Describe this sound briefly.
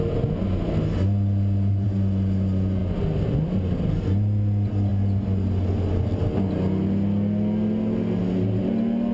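BMW E36 M3's straight-six engine at full throttle on track, heard inside the cabin.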